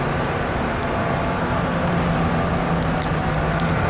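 Steady city street noise: a low, continuous mechanical hum under a traffic rumble.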